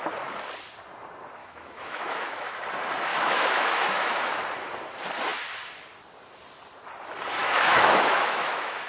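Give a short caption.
Ocean surf: waves breaking and washing in.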